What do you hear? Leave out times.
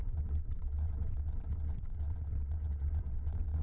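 ATV engine running steadily as it rides along a rough track, a constant low rumble with no marked revving.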